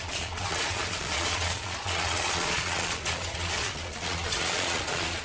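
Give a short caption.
Crumpled newspaper packing rustling and crinkling in waves as an item is dug out of a cardboard box and unwrapped.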